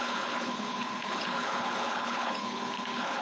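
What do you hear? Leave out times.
DC servo motors of a CNC router, run by GeckoDrive servo drives, jogging the axes: a steady electrical hum with a couple of short whines as the moves start and stop.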